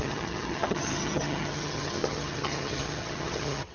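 Chopped onion sizzling in a pot, with diced carrot scraped into it off a wooden cutting board with a cleaver: a few short knocks and scrapes of the blade on the board about one and two seconds in. The sound cuts off just before the end.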